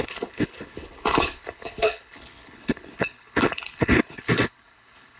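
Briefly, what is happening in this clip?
Small metal Pokémon card mini tin being opened.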